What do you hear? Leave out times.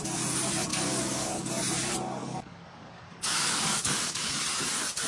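Air spray gun spraying sealer onto panels.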